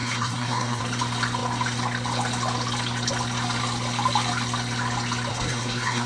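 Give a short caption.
Aquarium water trickling and bubbling steadily, with many small crackles and drips, over a steady low hum.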